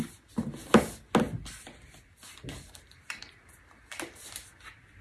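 Handling of a laptop's cardboard retail box and the laptop inside it: a handful of light knocks and taps, with soft rubbing of hands on cardboard and the laptop's lid.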